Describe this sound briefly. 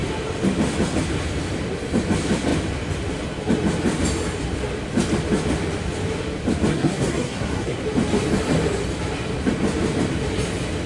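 Loaded coal hopper cars of a freight train rolling past, the wheels clacking over rail joints in a steady, repeating rhythm.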